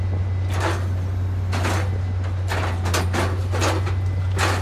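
Track-laying machine running: its engine gives a steady low drone, with short hissing bursts of noise roughly once a second.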